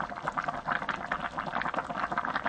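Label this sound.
boiling stew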